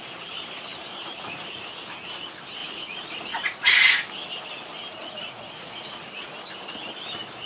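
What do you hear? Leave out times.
A crowd of newly hatched quail chicks peeping in a high, dense, continuous chorus. Six short, louder rustling bursts are scattered through it.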